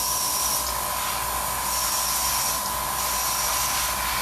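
Airbrush spraying nail paint in short bursts of air hiss, three in a row a second or so apart, over the steady hum of the airbrush machine running.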